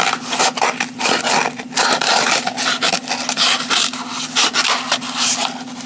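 Scissors snipping through a cardboard toilet paper tube, cutting it into small hoops: a run of irregular, crisp cuts.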